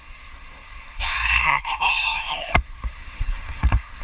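Rushing whitewater of river rapids, a steady noise under everything. About half a second in, a person lets out a long high whoop that slides down in pitch, followed by several short dull thumps.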